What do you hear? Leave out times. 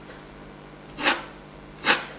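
A steel palette knife scrapes and spreads texture paste over a canvas in a series of short scrapes.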